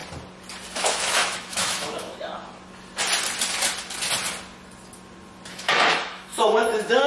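Kitchen handling sounds while arugula is put on a pizza: a sharp knock at the start, then several bursts of rustling as the leaves and their packaging are handled, over a faint steady low hum.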